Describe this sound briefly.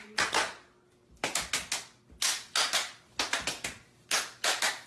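A long run of sharp knocks and taps, a hand striking a hard textured panel, coming in quick irregular bursts of several strokes each.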